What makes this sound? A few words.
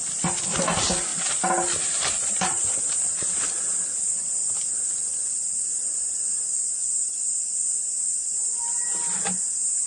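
cat climbing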